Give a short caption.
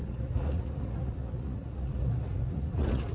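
Takao Tozan Railway cable car running downhill: a steady low rumble from the car on the rails.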